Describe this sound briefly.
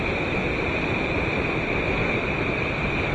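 Strong wind buffeting the microphone over surf breaking on a sandy beach: a steady, unbroken wash of wind and wave noise ahead of a storm.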